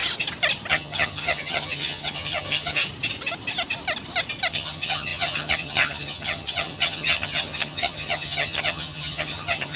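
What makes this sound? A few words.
animal calls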